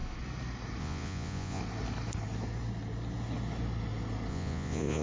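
Engine of a Mitsubishi Pajero SUV running steadily in a low, even drone as it climbs a rough dirt track, with a short sharp click about two seconds in.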